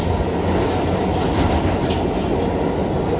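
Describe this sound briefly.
Onboard noise of a New York City Subway R211A car running in service: a steady rumble of wheels on rail with a low motor hum and scattered clicks from the track.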